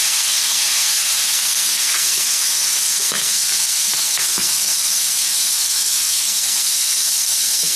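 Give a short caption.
Curry-seasoned goat meat browning in a hot pot, a steady loud sizzle, with a few sharp knocks of a spoon against the pot as it is stirred.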